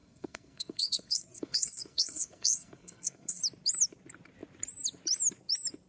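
A squirrel squeaking: a quick run of loud, high-pitched squeaks that rise and fall in pitch, starting about half a second in and going on for about five seconds, with scattered clicks among them.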